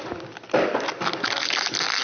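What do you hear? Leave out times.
Foil trading-card pack wrappers crinkling and crumpling as hands open and handle them, in irregular crackly bursts.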